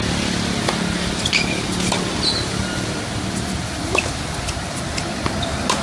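Tennis racket strikes on a ball, four sharp hits spread about two seconds apart, as in a rally, over a steady low hum of background traffic.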